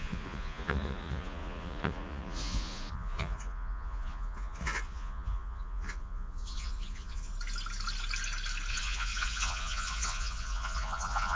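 A few light clicks and knocks, then from about six and a half seconds in water running steadily from a tap.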